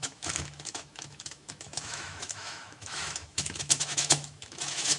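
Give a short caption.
Unstickered VeryPuzzle Rayminx twisty puzzle being turned by hand: its black plastic pieces slide and click against each other in irregular scraping turns and clicks.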